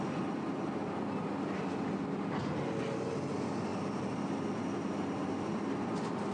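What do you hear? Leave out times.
Heavy diesel machinery running steadily.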